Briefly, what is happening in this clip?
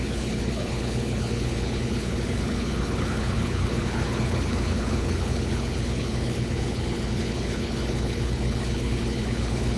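Car wash equipment running with a steady low machine hum under the hiss of water spraying from a hose.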